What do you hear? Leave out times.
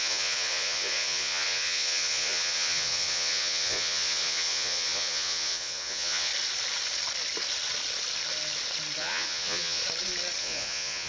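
Whole fish frying in hot oil in a metal wok: a steady sizzle.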